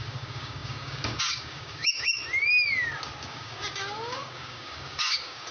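Alexandrine parakeet calling from its cage: a few short harsh squawks about two seconds in, then a whistled note that rises and falls, and another squawk and whistled call near the end.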